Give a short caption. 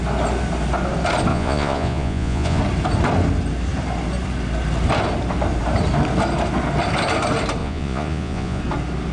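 Heavy earthmoving machinery at work: a diesel engine runs steadily under irregular metallic clanks and knocks.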